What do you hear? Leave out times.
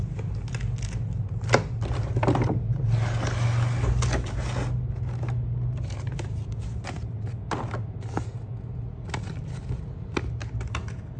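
Hands unpacking an RC drift car kit: plastic packaging crinkling and rustling in three longer bursts, among many light clicks and knocks of plastic parts and the box against a table.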